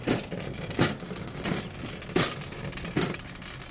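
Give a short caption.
Vehicle cabin noise: a loud, steady low rumble of engine and tyres while driving on a rough, snowy dirt road.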